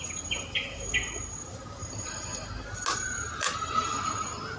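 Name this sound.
bird, rock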